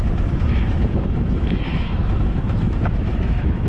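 Wind buffeting the microphone, a loud steady rumble, with a single light click about three seconds in.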